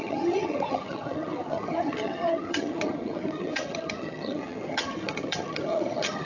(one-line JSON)
{"title": "Parc des Buttes-Chaumont, Paris, France - Buttes Chaumont Park [Paris]", "date": "2011-05-16 15:14:00", "description": "Un samedi, Des enfants jouent avec un pistolet en plastique au parc .foule.des mister freezes.\nKids playing with a toy gun in the park.Nice Day.", "latitude": "48.88", "longitude": "2.38", "altitude": "66", "timezone": "Europe/Paris"}